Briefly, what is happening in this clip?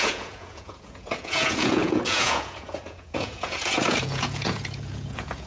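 Broken concrete-block rubble being shoveled and dumped, crashing, scraping and clattering.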